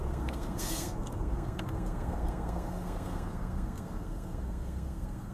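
Steady engine and road noise inside a moving car's cabin, as picked up by a dashcam, with a brief hiss about a second in.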